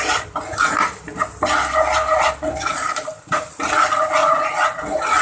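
Wooden spatula stirring and scraping spices in oil around a non-stick kadai, with a squeaky scrape on each stroke, about one a second.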